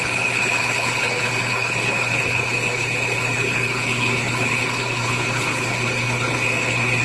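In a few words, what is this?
washing machine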